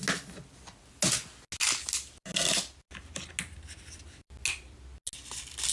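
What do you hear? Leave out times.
Small clear plastic bead-storage boxes being handled: a quick run of sharp plastic clicks and taps.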